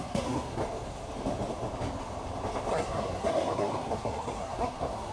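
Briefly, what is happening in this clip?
Passenger train running along the track.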